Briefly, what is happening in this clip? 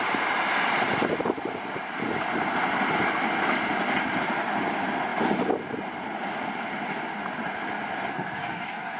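Tail end of an express passenger train passing at full speed.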